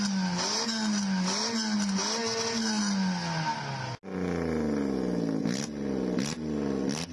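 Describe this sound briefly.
Red Nissan Micra's engine revved hard and held high through its exhaust.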